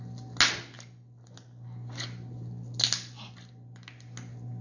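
Slime being pressed and squished by hand, giving off sharp clicks as trapped air pops out: a loud click about half a second in, a softer one a little after two seconds and another at about three seconds.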